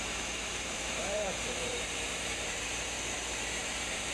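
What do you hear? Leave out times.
Ninja countertop blender running, blending frozen fruit, baby spinach and soy milk into a smoothie.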